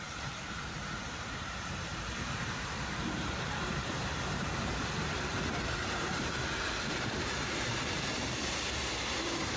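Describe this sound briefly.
Steam locomotives hissing steam while a steam train runs past on the rails.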